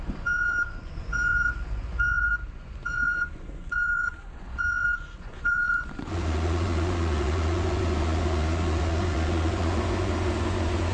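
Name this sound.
backup alarm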